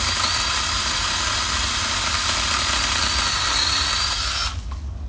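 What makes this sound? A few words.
pole saw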